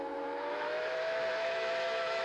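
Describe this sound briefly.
Chesapeake and Ohio 2765, a 2-8-4 Berkshire steam locomotive, blowing its multi-note steam whistle in the grade-crossing signal: long, long, short, long. After the last blast, its passenger cars roll by with a steady running noise and rapid clicking of the wheels.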